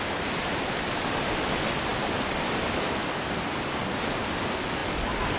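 Whitewater rapids rushing and churning around an inflatable raft, a steady, even water noise throughout.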